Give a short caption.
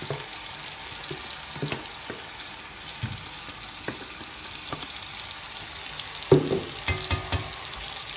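Onions and ginger-garlic paste sizzling steadily in oil in a large pot while marinated chicken is scraped in from a bowl and stirred.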